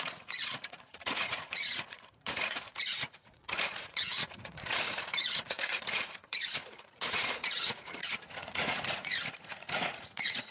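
23 mm cartridges for a ZU-23 gun being pressed into a steel link ammunition belt with a hand-lever belt-loading tool: repeated, irregular metallic clanks, scrapes and squeaks of cartridge cases and links.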